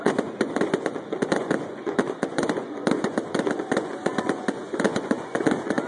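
Aerial fireworks going off in a dense barrage: rapid bangs and crackling, many reports a second with no let-up.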